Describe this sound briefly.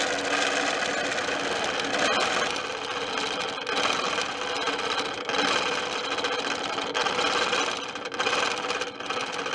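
Innova 22-inch longarm quilting machine running and stitching continuously, a steady rapid mechanical run whose loudness swells and dips as the sewing speed changes.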